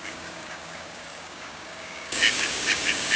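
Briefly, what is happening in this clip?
Mallard ducks quacking in short, scattered calls on a pond.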